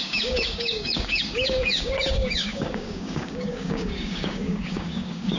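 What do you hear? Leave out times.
Birds singing.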